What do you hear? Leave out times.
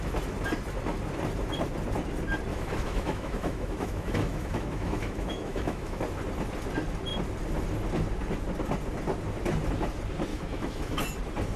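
Steam-hauled passenger train cars rolling along the track: a steady rumble with the clickety-clack of wheels over rail joints and the clanking of the cars.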